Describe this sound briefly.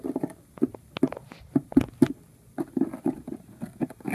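A hand tool prying and scraping through shattered tempered glass, the small crumbled glass pieces crunching and clicking irregularly as it digs for the embedded pellets.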